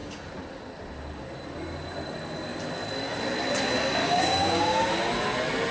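SEPTA New Flyer trackless trolley (electric trolleybus) accelerating away close by: its traction motor whine rises in pitch from about two and a half seconds in, over a steady high whine from its electrics, loudest as the bus passes.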